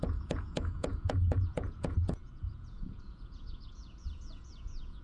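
Heavy cleaver chopping raw meat on a wooden stump block: about ten fast, sharp chops at three to four a second, stopping about two and a half seconds in. After that, birds chirp in quick runs of short falling notes.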